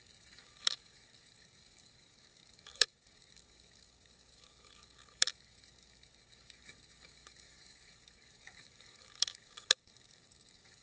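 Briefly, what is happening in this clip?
Sound picked up underwater by a submerged fishing camera: a faint steady hiss.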